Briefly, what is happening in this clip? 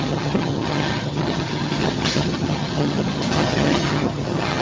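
Passenger train running at speed, heard from an open coach doorway: a steady loud rush of rolling noise with the wheels clicking over rail joints.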